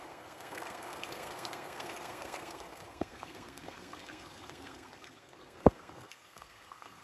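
Steady rain falling, with rainwater splashing from a downspout into a metal barrel. Two sharp taps stand out, a small one about three seconds in and a louder one just before six seconds.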